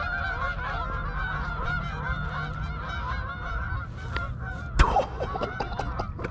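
A large flock of Canada geese honking overhead, many calls overlapping without a break. A single sharp crack cuts through about five seconds in.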